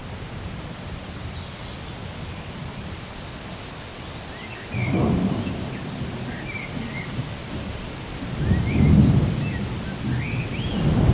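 Thunder rumbling, with a low swell about four and a half seconds in, another a few seconds later, and a third building near the end, over a steady low background rumble. Short high chirps are scattered through the second half.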